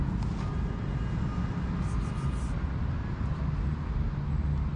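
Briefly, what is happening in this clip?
Steady low rumble of traffic, with a constant engine hum.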